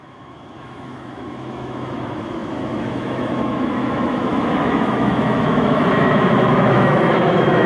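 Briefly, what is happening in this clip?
The four turboprop engines of a Lockheed Martin HC-130J Combat King II drone as the aircraft approaches and passes overhead.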